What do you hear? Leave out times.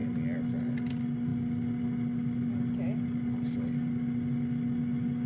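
Countertop air fryer running.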